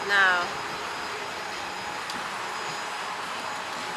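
Steady, even rushing noise of air over the onboard microphone of a Slingshot ride capsule as it swings and turns.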